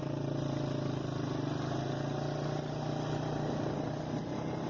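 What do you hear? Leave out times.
ATV engine running under way, a steady drone whose pitch shifts a little up and down with the throttle.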